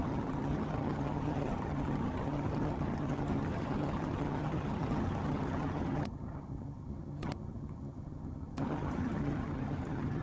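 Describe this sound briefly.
Loud rumbling vehicle noise with a steady low hum under it, switching abruptly between loud and quieter several times.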